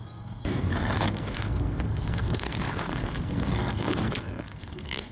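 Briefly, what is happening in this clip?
Hands working the ankle strap of a Salomon cross-country skate boot: the plastic click buckle snaps, the strap tears open and presses shut, and the boot shell and liner rustle under handling, with many sharp clicks throughout.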